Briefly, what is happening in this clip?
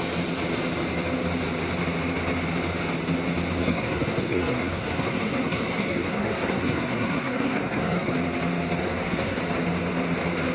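Military cargo plane's engines running steadily on the ground: a loud, even drone with a low hum.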